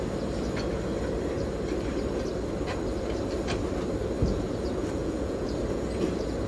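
Steady low outdoor rumble, with a few faint clicks and one dull thud about four seconds in, as the panels of an aluminium four-panel folding door are swung and folded shut.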